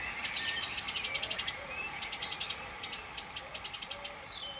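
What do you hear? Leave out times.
Small songbirds chirping and trilling, with fast runs of repeated high notes, over a faint steady background hiss.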